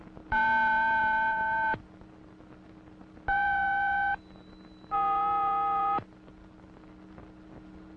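Touch-tone push-button telephone keypad tones for the digits 1, 9, 6, 4: four steady two-pitch beeps, the first ending right at the start, the second held about a second and a half, the last two about a second each, with pauses between, over a low steady hum.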